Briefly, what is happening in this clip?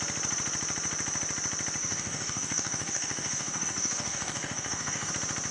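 Small single-cylinder engine of a walk-behind paddy tractor with cage wheels running steadily at an even, rapid beat as it works a flooded rice field. A steady high-pitched whine sounds alongside it.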